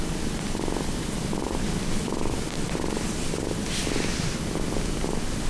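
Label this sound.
cat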